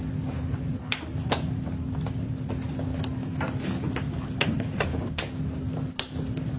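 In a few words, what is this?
hand slaps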